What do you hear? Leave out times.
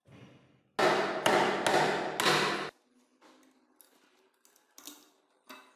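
Old wooden kukri handle being broken apart and pulled off its rusty tang: loud bursts of wood cracking and crunching.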